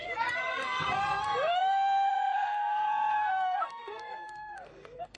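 Several young people screaming together, with wavering cries that rise into long high held shrieks. The shrieks break off about three seconds in, leaving quieter voices.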